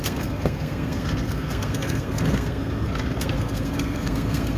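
Inside the cab of a 4x4 driving on a dirt track: steady engine hum and tyre rumble, with frequent small knocks and rattles from the bumpy ground.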